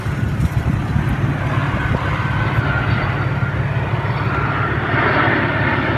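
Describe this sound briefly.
Toyota Supra's naturally aspirated 2JZ inline-six idling steadily through an aftermarket exhaust, just started after sitting for a while.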